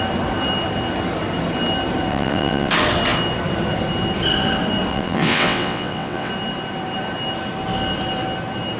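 Steady mechanical running noise with a constant high whine. It is broken by two short, sharp hisses about two and a half seconds apart.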